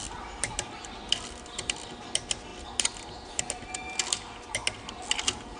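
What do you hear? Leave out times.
Socket wrench clicking in short, irregular runs of sharp clicks as the main bearing cap bolts of a Cummins ISL engine block are worked down during their torque sequence.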